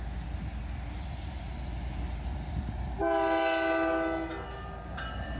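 CN diesel freight locomotive's multi-chime air horn sounding a long blast about two and a half seconds in, then a shorter blast near the end, over the low rumble of the approaching train.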